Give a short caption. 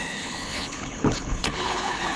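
A few sharp, scattered knocks and clicks of fishing gear being handled on a bass boat's deck.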